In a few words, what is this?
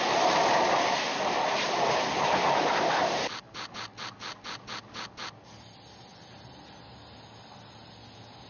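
pressure washer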